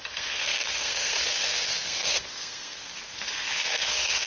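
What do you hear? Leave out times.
A hairbrush drawn down through the long hair of a mannequin head in about eight slow strokes.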